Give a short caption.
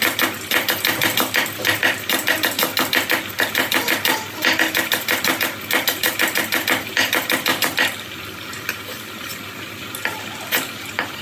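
Large knife slicing lemongrass stalks into thin rings on a wooden cutting board.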